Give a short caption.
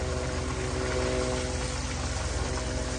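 Hot oil sizzling steadily as a butterflied scorpion fish deep-fries in a pan on a portable gas burner.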